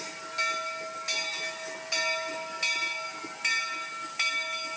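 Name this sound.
steam locomotive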